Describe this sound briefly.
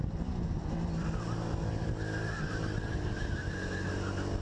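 RX-250 go-kart engine running hard over a lap, its pitch climbing on the straights and dropping for the corners, with wind rushing over the onboard microphone. Tyres squeal briefly through two corners.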